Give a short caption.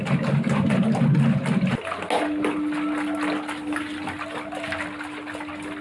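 A bicycle wheel fitted with plastic-bottle blades spinning, a low fluttering whoosh.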